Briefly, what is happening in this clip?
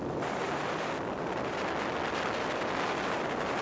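Turbocharged Nissan S13 Silvia driven hard on a circuit lap: a steady mix of engine and road noise with wind buffeting the microphone.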